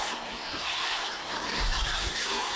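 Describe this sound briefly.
Brushless electric motors of RC short-course trucks whining under throttle, several high whines rising and falling in pitch and overlapping.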